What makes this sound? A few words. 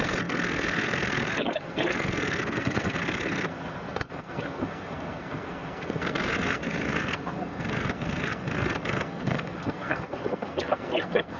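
wood shaping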